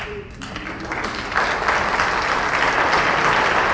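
Audience applauding, swelling over the first second and a half to full, steady applause.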